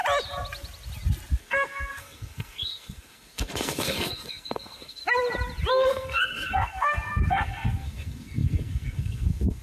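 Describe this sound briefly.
Beagles baying on a run, giving short repeated bawls in clusters, with more than one hound's voice overlapping in the later part.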